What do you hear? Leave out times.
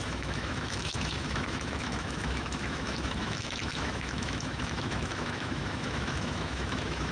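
Cats licking lickable paste treats from squeeze tubes: faint, irregular wet clicks and smacks of tongues.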